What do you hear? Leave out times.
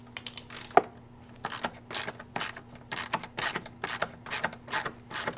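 Hand socket ratchet on an extension loosening a headlight bolt, its pawl clicking. A few scattered clicks and one sharp click come first.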